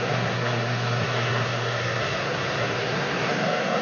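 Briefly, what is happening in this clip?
Craftsman 12-inch radial arm saw running steadily while wooden hive-frame top bars are fed through it to cut rabbets on their ends.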